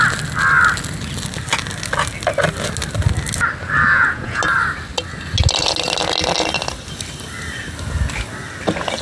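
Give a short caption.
A metal spoon clatters and scrapes against a blackened kadai with many sharp clicks as cashew nuts and raisins are stirred and fried in ghee.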